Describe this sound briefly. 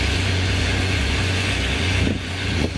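A steady low engine drone with a fast throb underneath, like a motor idling.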